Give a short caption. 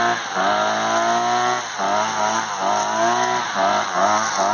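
Einhell GE-BC 43 AS petrol brushcutter's two-stroke engine running hard as its nylon line cuts grass, the pitch rising and falling over and over as the throttle is worked.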